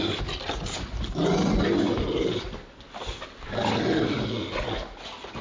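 Two Cane Corsos, an adult and a puppy, growling in a play fight: rough growls in loud bursts about every two seconds, play rather than aggression.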